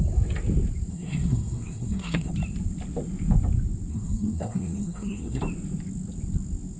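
Insects droning in a steady high-pitched hum, with a few short bird chirps and a low rumble underneath.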